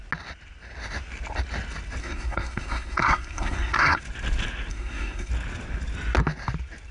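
A climber moving over the stone blocks of the Great Pyramid: sharp knocks of shoes and hands on the stone near the start and again near the end, and two loud short breathy bursts, heavy breaths of exertion, in the middle, over wind rumble on the microphone.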